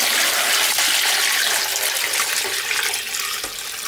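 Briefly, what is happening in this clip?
Beef pho broth poured from a large stockpot through a mesh strainer full of bones and solids into a stainless steel pot: a steady splashing stream.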